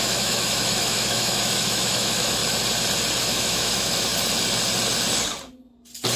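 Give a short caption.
Ninja chopper's motor running steadily, its blades grinding dry old-fashioned oats into a powder.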